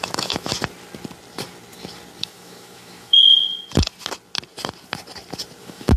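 Clicks, scrapes and handling noise of a lavalier mic's 3.5 mm plug being worked into a Comica BoomX-D wireless mic transmitter. The noise is heard up close through the transmitter itself, with two loud deep pops as the plug seats, about three and a half and five and a half seconds in. A short, loud, high beep sounds about three seconds in.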